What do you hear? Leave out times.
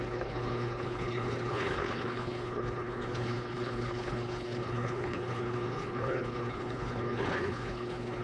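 Benchtop drill press running steadily with a countersink bit, cutting screw countersinks into a speaker adapter, with a few brief louder moments as the bit bites.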